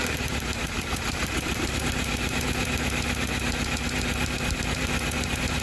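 2008 Chevrolet Cobalt's 2.2-litre Ecotec four-cylinder cranking over on the starter. Over it comes a rapid, even train of sharp snaps, about ten a second, from an adjustable spark tester on the cylinder-two ignition coil, set to about 30 kV. The coil is arcing strongly, so it is getting good power, ground and control.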